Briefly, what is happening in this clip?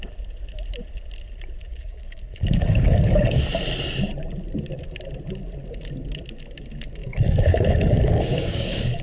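A scuba diver breathing underwater through a regulator. About five breaths come at uneven intervals, each a short hiss paired with a rumbling gush of exhaled bubbles.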